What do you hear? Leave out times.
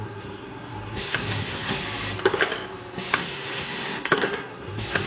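Suction-gripper delta robot at work picking and placing plastic lids.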